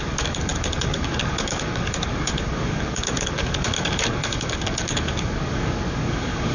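Typing on a MacBook laptop keyboard: quick, irregular runs of soft keystrokes that stop about four and a half seconds in.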